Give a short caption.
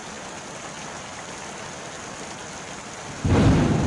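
Steady rain falling on a pond's surface, an even hiss.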